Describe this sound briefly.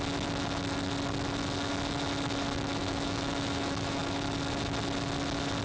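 Electric motor and propeller of an FPV model plane at steady cruise throttle, heard through the analog video link's audio: an unchanging drone with a constant hum and a hiss.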